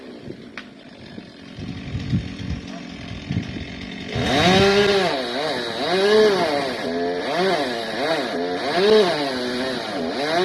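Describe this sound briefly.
Two-stroke chainsaw cutting into the trunk of a rotting oak, its engine pitch rising and sagging under load in three spells of cutting with quieter idling between.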